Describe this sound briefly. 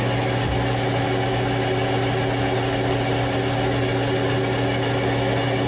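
Steady electrical and mechanical hum of a powered-up Haas SL-30 CNC lathe: a low drone with a few steady higher tones over a hiss, and a few faint knocks along the way.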